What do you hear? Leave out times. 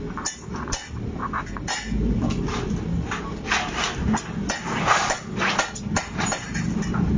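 Hammer tapping thin sheet metal shaped into a cone over a steel anvil stake: many sharp, irregular metallic strikes, with the metal rattling and clinking as it is handled.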